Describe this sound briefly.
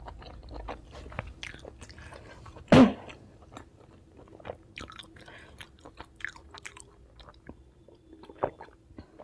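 Close-miked chewing of steamed veg momos (dumplings).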